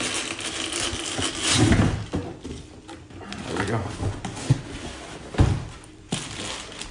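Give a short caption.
Clear plastic bag crinkling and rustling as it is pulled off a wet/dry vacuum, along with cardboard box flaps being handled. Several dull thumps are scattered through as the unit is moved about.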